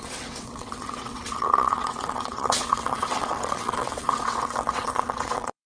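Water heating toward the boil: a soft bubbling, crackling hiss over a faint steady hum, growing louder about one and a half seconds in and cutting off abruptly near the end.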